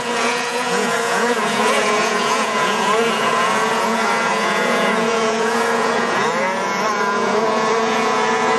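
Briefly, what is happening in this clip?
Several radio-controlled offshore racing boats' engines whining together at high revs, their pitches rising and falling as the boats pass and turn.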